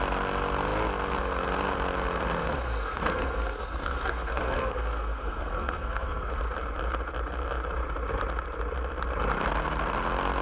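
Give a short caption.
Small off-road vehicle engine driving along a dirt trail, its pitch climbing as it speeds up and dropping sharply several times before climbing again, over a heavy low rumble.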